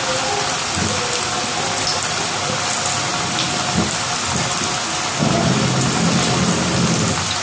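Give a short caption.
Battered potato fingers deep-frying in oil in a wok: a steady, fine crackle and sizzle with scattered tiny pops.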